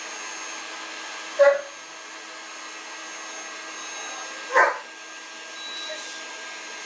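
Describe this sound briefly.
The EZ Bed's built-in electric air pump running steadily, drawing the air out as the mattress deflates and folds up on its frame.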